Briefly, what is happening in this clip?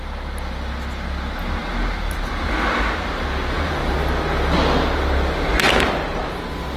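Belt grinder running with a steady high whine while a small knife-handle piece and bolster are ground against the belt.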